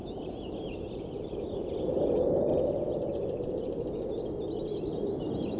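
Many birds chirping and twittering together over a low rushing noise that swells briefly about two and a half seconds in.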